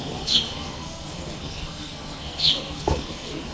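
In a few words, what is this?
bird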